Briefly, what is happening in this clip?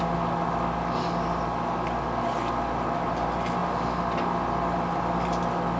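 Steady hum of a small electric motor running, with several fixed tones and a few faint light clicks from handwork at the bench.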